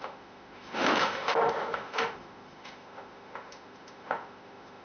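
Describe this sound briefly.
Small clicks and rattles of multimeter test leads and probe tips being handled and pushed onto a wiring harness connector.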